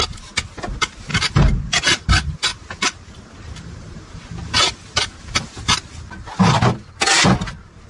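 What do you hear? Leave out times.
Weeds being pulled by hand and soil dug and scraped with a shovel: a dense run of short rustles and scrapes.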